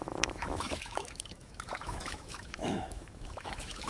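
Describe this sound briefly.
Lake water splashing and dripping off hands just rinsed over the side of an inflatable boat, with soft knocks and rustling as someone shifts about in the boat.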